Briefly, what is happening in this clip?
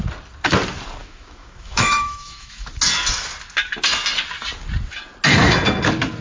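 Scrap metal being handled and tossed: a run of irregular clanks and clatters, a few of them ringing briefly.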